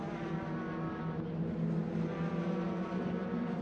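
Racing pickup trucks' engines running at race pace on the circuit, several engine notes overlapping and drifting up and down in pitch.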